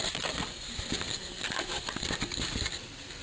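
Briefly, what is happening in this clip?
Handling noise from a handheld camera being moved and reframed.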